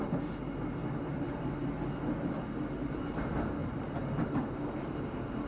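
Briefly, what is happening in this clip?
Passenger train running along the line.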